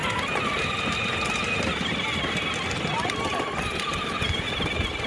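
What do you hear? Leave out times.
Battery-powered ride-on toy jeep driving: its electric drive motors whine steadily, the pitch drifting lower and back up as it slows and speeds, over the rumble of hard plastic wheels rolling on rough concrete.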